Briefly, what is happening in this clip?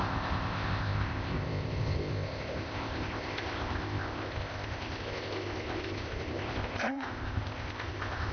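Scania 164L 580's 16-litre V8 diesel engine idling steadily.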